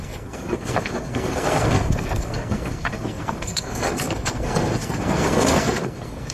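Irregular metallic clicks and knocks of parts being handled and fitted at a Citroën BE4 gearbox under a car, with one louder knock near the end.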